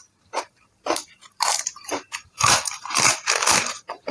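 A crisp papad (lentil wafer) being bitten and chewed: a run of about ten sharp crunches, the loudest three in the second half.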